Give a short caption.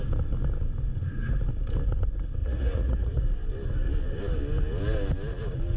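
Enduro motorcycle engine heard from on board, revving up and down as the rider works the throttle along a bumpy dirt trail.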